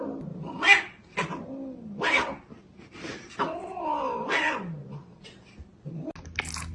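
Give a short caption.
A cat meowing repeatedly, about six drawn-out calls rising and falling in pitch.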